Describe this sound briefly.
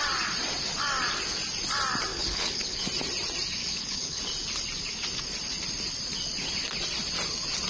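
Woodland ambience.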